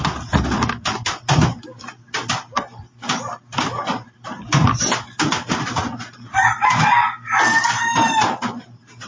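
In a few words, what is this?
rooster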